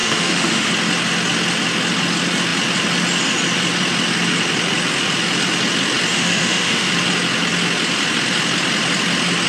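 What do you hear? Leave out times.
Large emergency vehicle's engine idling steadily, a constant low hum with no changes.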